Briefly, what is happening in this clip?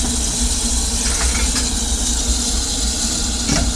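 Narrow-gauge steam locomotive standing with steam hissing steadily from the engine. A few sharp knocks from the fireman's shovel and firebox door break through.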